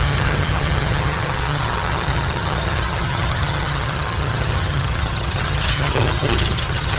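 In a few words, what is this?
tractor engine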